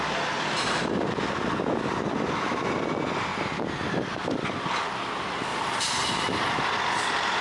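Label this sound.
truck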